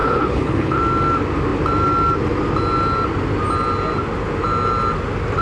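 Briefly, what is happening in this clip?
Heavy truck diesel engine running loudly close by, from an asphalt distributor truck at work.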